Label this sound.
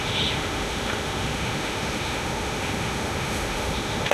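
bird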